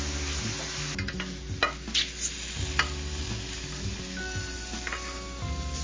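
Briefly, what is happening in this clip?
Sliced mushrooms sizzling in a hot metal sauté pan as a wooden spoon stirs them.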